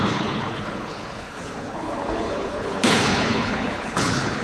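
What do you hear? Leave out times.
Volleyball being struck during a rally.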